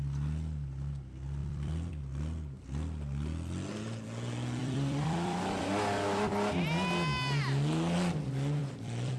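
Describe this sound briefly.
Off-road 4x4's engine revving again and again.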